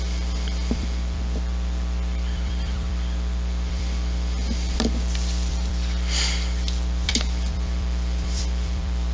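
Steady low electrical hum, with a few faint clicks (the sharpest about four and a half seconds in, another about two and a half seconds later) and a brief rustle between them.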